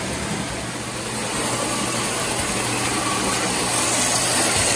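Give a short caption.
1934 Lionel electric toy work train running on three-rail tinplate track: a steady whirring rumble of motor and wheels over a constant low hum.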